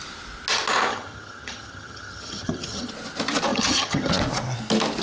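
A hard object knocks sharply on a wooden tabletop about half a second in. Small ticks follow, then a stretch of rubbing and light clatter as small tools and parts are handled.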